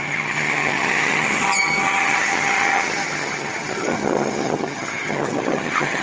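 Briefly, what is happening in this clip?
Lorries passing close by at low speed, their diesel engines running.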